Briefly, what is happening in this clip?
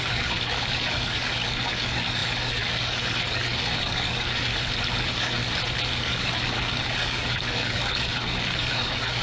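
Backyard koi pond water trickling and splashing steadily, with a faint steady low hum underneath.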